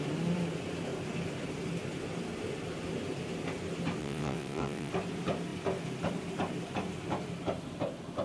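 Sharp, regular taps, about three a second, of a chisel striking oyster shells, starting about three and a half seconds in and stopping shortly before the end, over a steady low engine hum.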